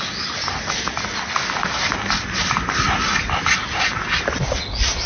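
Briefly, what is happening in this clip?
A paintbrush scrubbing wood stain onto rough old brick.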